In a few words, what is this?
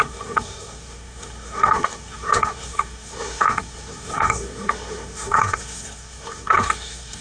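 camera reel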